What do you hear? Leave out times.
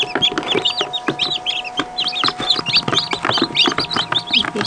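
A crowd of newly hatched chicks peeping nonstop, many short high chirps overlapping.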